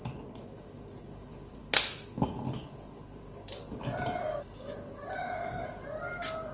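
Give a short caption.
Vegetables and chilies dropped one by one into a plastic chopper jar.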